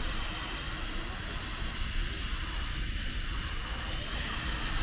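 Durango & Silverton K-36 steam locomotive No. 482 standing with steam up: a steady hiss with a constant high-pitched whine over a low rumble.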